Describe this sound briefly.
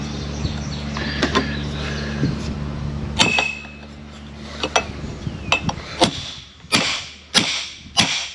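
A hammer striking a pipe to drive a new driveshaft center support (carrier) bearing down onto the driveshaft.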